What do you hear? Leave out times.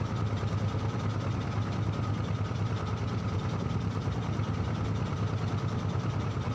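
Fishing boat's engine running steadily at an even pitch, a constant low drone.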